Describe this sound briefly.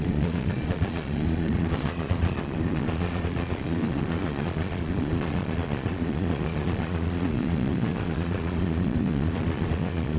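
Freight cars of a long mixed freight train rolling past, their steel wheels on the rails making a loud, steady, deep noise.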